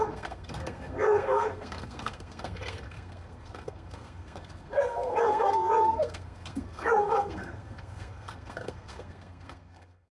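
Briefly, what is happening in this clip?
Hound dog barking.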